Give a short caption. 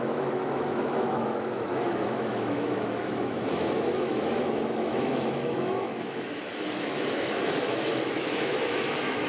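A pack of dirt late model race cars at speed on a dirt oval, several V8 engines running hard and overlapping in a loud, steady mass.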